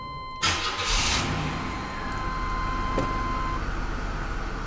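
A GMC Jimmy's engine starts with a short crank and catches about half a second in, then settles into a steady idle.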